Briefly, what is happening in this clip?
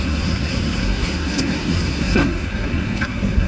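Steady hum and low rumble inside an Airbus A320 cockpit on the ground.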